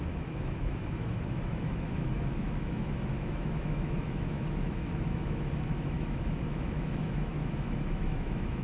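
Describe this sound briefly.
Toronto streetcar, heard from inside, with a steady low rumble of the ride along the track and faint steady tones.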